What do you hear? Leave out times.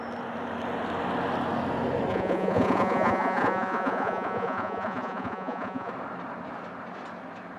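A road vehicle passing by.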